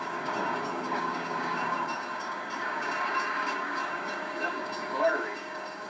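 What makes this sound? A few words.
television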